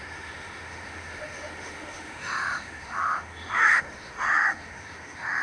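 A crow cawing five times, harsh calls starting about two and a half seconds in and coming a half second to a second apart.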